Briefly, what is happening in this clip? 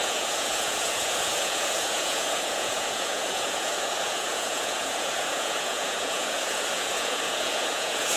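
Steady outdoor hiss of wind over open water, with no distinct events.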